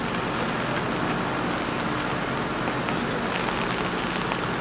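Steady rain falling on wet pavement and floodwater, with a few sharper drop ticks around the middle. A low, steady engine hum sits underneath, which fits the backhoe loader's diesel engine running.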